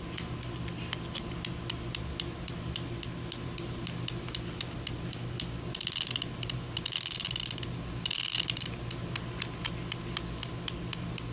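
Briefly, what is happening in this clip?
Micro RC car being tested in the hand.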